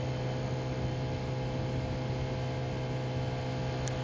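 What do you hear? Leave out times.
Yamaha 25 hp two-cylinder two-stroke outboard running at a steady speed with the boat under way and planing, its note holding constant with no revving.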